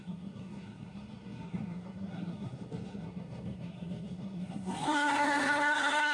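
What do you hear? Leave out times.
Norfolk and Western 4-8-0 steam locomotive No. 475 blowing its whistle in the long-long-short-long grade-crossing signal.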